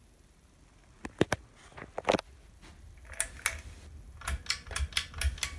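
Pull chains on a Harbor Breeze Springfield II ceiling fan being handled: sharp clicks and chain rattles, a few at first, then a quicker run of clicks in the last second and a half. The faint steady running of the spinning fan lies underneath.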